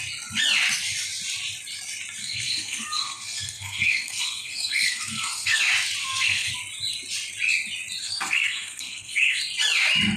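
Birds chirping: a steady stream of short high chirps, with a few louder calls that sweep down in pitch.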